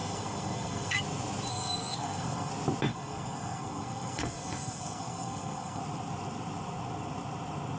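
A pan of food cooking on the stove with a steady sizzle, and three sharp clinks of a utensil against the pan about a half, two and a half and four seconds in, the middle one loudest.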